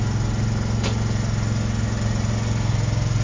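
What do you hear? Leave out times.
A small engine runs steadily with an even hum, a few light clicks standing out over it.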